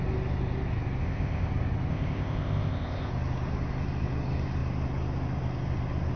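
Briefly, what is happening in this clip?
Steady low engine rumble with an even hiss over it.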